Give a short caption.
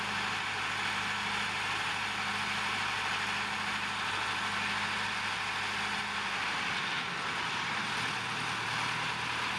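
Diesel farm tractor engine running steadily while its hydraulics tip a loaded trailer to dump soil.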